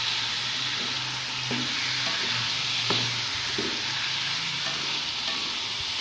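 Boneless chicken pieces frying in hot oil in an open pot, a steady sizzle, while being stirred, with a few light knocks of the stirring spoon against the pot.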